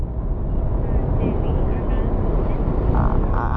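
Motorcycle ridden along a city road: a steady rush of wind over the microphone mixed with engine and tyre noise.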